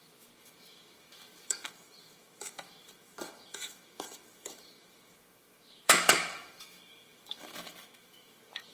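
Spoon clinking and scraping against a stainless steel mixing bowl while dry flour is stirred, with one much louder steel-on-steel clank about six seconds in and a few lighter clinks after it.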